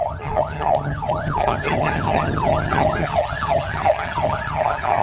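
Police car siren sounding in a fast yelp, about three rising-and-falling sweeps a second.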